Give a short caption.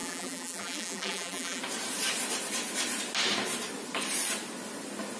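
Chalk writing on a chalkboard: faint scratching strokes broken by a handful of sharp taps as the chalk strikes the board.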